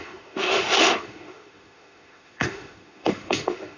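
Handling noise on a workbench: a sharp click, a brief rustle about half a second in, then a single click and a quick cluster of sharp taps near the end, as wires and small tools are moved about.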